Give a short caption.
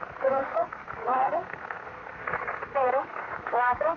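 A shortwave radio recording of the Cuban Atención numbers station: a voice reads out digits one syllable at a time, in groups with short pauses between them. The sound is thin and narrow-band over a steady static hiss.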